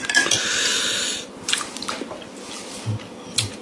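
A metal spoon stirring broth in a ceramic mug, clinking against it a few times, with a soft breathy sound for the first second and a half.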